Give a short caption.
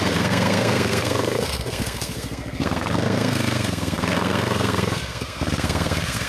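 Quad bike (ATV) engine being ridden hard: its pitch rises and falls again and again with the throttle.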